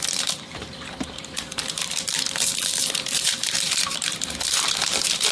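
Foil wrapper of a Topps Chrome trading-card pack being torn open and crinkled in the hands, a run of crackles that grows denser and is loudest near the end.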